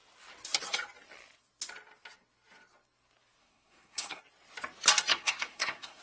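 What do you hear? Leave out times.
Irregular clicks, clacks and rattles of a sewer inspection camera's push-cable reel and equipment case being handled, some in quick clattering runs.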